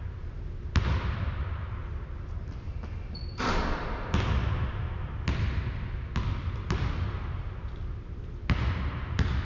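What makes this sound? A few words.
basketball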